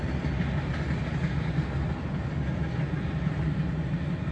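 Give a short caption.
Long freight train passing: the continuous, steady rolling noise of boxcars and tank cars on the rails.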